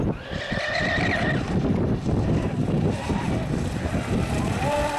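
Radio-controlled racing speedboat running fast on open water, its motor a high whine that comes in about half a second in, fades after a second, and returns near the end. A dense low rushing noise runs underneath.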